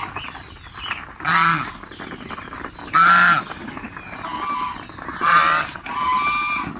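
White domestic goose honking, about four loud calls a second or two apart, the loudest about three seconds in: the goose is unhappy with the ducks and chickens crowding around it.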